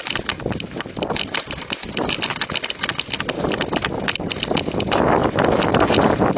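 Mountain bike descending a rough, rutted dirt-and-grass track: the tyres rumble over the ground amid a rapid, irregular clatter of knocks and rattles from the bike.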